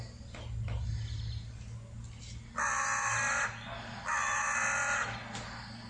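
Crow cawing twice, two long caws about a second and a half apart, starting a little over two and a half seconds in.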